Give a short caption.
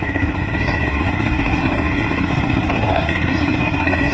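A small engine running steadily at an even speed, a continuous drone.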